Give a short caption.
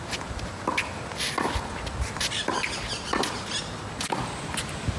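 Tennis racket hitting a ball again and again.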